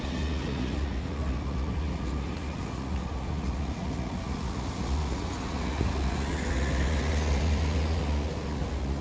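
Road traffic on a city street: a motor vehicle's low rumble, swelling for a few seconds about two-thirds of the way through.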